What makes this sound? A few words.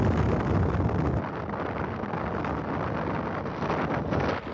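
wind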